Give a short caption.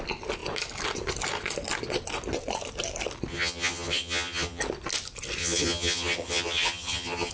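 Close-miked eating of sauce-coated spicy fried chicken.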